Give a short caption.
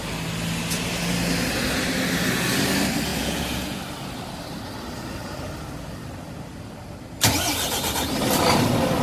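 Iveco Hi-Way truck's Euro 6 diesel engine being remote-started.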